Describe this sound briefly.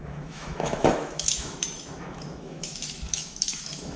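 Light metallic clicks and scrapes of a small screwdriver and screws being worked on the plastic housing of a Makita MEA3201M engine chainsaw during cleaning.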